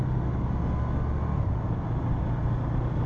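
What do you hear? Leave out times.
Can-Am Spyder RS-S three-wheeled motorcycle's V-twin engine running at road speed under heavy wind rush on the camera microphone.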